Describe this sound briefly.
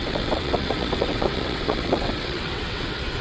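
Steady flight-deck noise of an Airbus A330-200 taxiing on idling engines, heard inside the cockpit: a constant hum and hiss with frequent small clicks and rattles.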